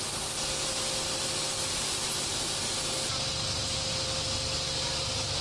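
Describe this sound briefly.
Steady running noise of pasta-plant machinery with a constant hum.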